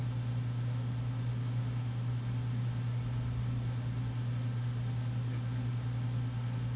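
Steady low machine hum with a faint hiss, unchanging throughout.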